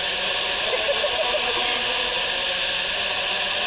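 Steady rush of water pouring through a small breached dam, with a quick run of short pitched calls about a second in.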